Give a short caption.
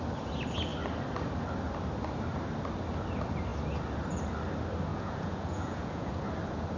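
Woodland ambience.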